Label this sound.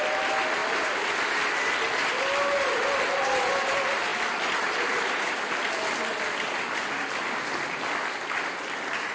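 crowd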